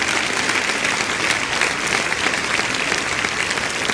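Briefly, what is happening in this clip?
A large congregation applauding, a steady, dense clatter of many hands clapping.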